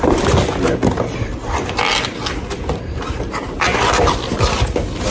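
Cardboard Little Caesars pizza box being handled on a wooden table: the lid flexed and folded and the box shifted, giving a run of rustles, scrapes and knocks with louder bursts about one and a half and three and a half seconds in.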